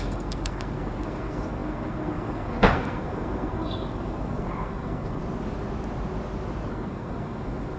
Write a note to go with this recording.
Outside on balcony, apartment complex, handheld size zoom recorder on portable tripod, clean sock over stereo microphones